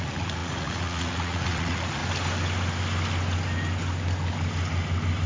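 Boat engine idling: a steady low hum that does not change, with a faint wash of wind and water.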